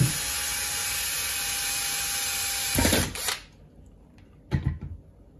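Cordless drill running steadily as a small bit bores a hole through a plastic pipe coil former, the hole for the antenna wire to go into. The drill stops about three and a half seconds in, followed by two short knocks.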